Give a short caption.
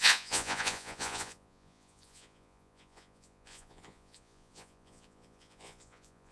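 A wooden spatula scraping and knocking against a glass bowl as potato salad is mixed, with scattered clicks.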